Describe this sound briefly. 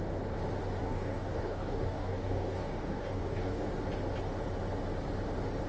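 Cessna 208 Caravan's PT6A turboprop engine and propeller heard inside the cockpit as a steady drone through the flare, touchdown and landing roll.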